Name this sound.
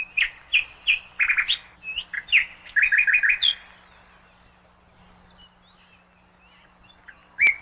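zebra finch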